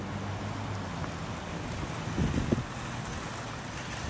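Honda Magna motorcycle's V4 engine idling steadily, with a short louder burst a little past halfway.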